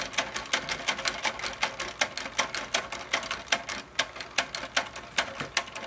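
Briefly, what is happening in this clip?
1930s Chein Popeye Overhead Bag Puncher tin wind-up toy running: its clockwork and punching arms make a rapid mechanical clatter.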